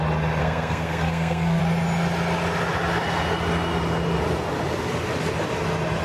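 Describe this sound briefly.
Diesel engines of tractor-trailer trucks pulling past at low speed one after another, a steady drone mixed with tyre noise on wet pavement.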